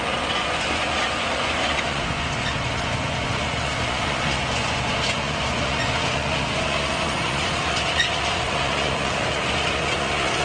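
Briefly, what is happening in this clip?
Claas Xerion 4000 tractor's diesel engine running steadily under load as it pulls a Lemken Azurit precision planter through the soil, with light clatter from the implement.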